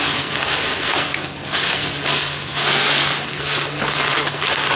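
Plastic shopping bag rustling and handling noise as the bag and camera are moved, with scattered small clicks.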